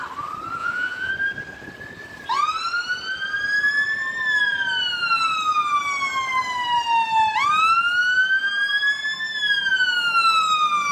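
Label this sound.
fire engine siren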